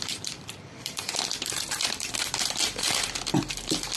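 Thin plastic film wrapping of a soap multipack crinkling as it is handled and unwrapped by hand: a dense, rapid crackle that picks up about a second in.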